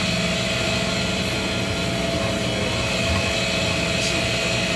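Steady mechanical hum and whir of a running machine, even in level, with a few steady tones over it.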